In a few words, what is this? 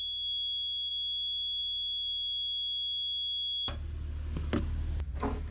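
alarm buzzer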